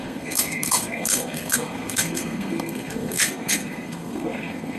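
Close-up eating sounds: about seven sharp wet clicks and smacks of chewing and handling food over the first four seconds, then it goes quiet.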